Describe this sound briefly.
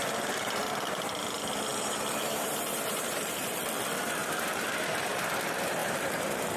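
A procession of vintage mopeds and small motorcycles riding past, making a continuous buzz of many small engines. Single engine notes rise and fall as each rider goes by.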